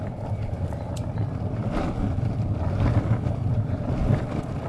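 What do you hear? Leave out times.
Longboard wheels rolling over an asphalt path: a steady low rumble with scattered knocks from bumps and cracks in the surface.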